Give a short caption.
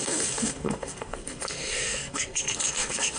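Cardboard package being opened by hand: rustling, tapping and scraping of cardboard.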